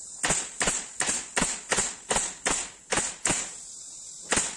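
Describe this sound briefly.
Pneumatic upholstery stapler firing staples through foam into a plywood seat board.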